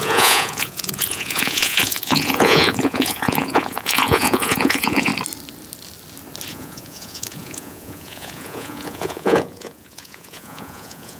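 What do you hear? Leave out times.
Melted raclette cheese scraped off the block with a knife onto fried chicken, in two stretches of crunchy scraping.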